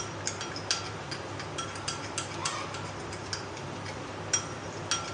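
Metal spoon stirring thick cream in a glass bowl: irregular light clinks and taps of the spoon against the glass, about ten in all, some ringing briefly.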